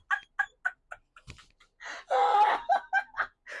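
A man laughing hard: a quick run of short "ha-ha" bursts, about four or five a second, then after a brief pause one longer, louder burst of laughter, followed by a few more short bursts.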